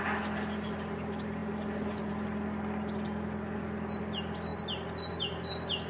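A small songbird calling a run of about seven short high notes, each slurring downward, about three or four a second, in the second half. A single sharp click about one and a half seconds in, over a steady low hum.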